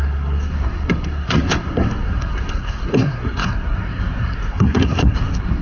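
Tesla Supercharger's charging connector being handled: sharp plastic clicks and knocks as it is lifted from the charger's holster and pushed into a VW ID.3's charge port, about five knocks in all, two of them close together near the end as the plug goes in. A low steady rumble runs underneath.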